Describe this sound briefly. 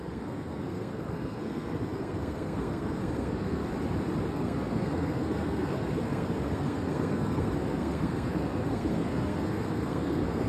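Fast, shallow mountain river rushing over rocks, a steady rush of whitewater.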